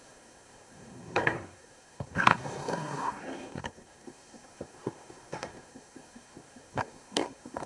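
Handling noise from a clip-on microphone being fitted: two close rustling bursts in the first few seconds, then a string of sharp clicks and knocks.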